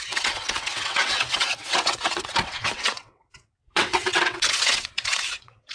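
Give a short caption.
Crackling and clicking of packaging being handled: the Intel Core i5-9500 processor's cardboard box is snipped open with small scissors and taken apart, and the CPU's plastic clamshell tray crackles as it is handled. The sound breaks off to silence abruptly a few times.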